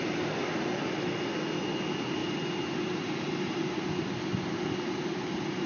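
Distant jet airliners with their engines running at idle while they wait on the taxiway: a steady rushing hum with a faint, constant high whine.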